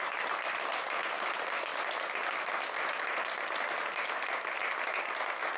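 Audience applauding: many people clapping at once in a room.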